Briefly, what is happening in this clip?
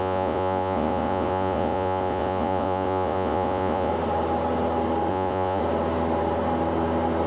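Cessna 172's piston engine and propeller droning steadily, heard inside the cabin in flight, with a constant pitch throughout.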